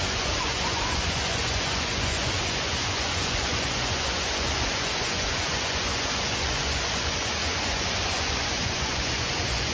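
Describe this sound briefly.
Artificial waterfall: water falling about 45 feet down a rock face into a pool, a steady, even rush with no breaks.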